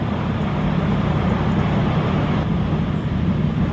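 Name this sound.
traffic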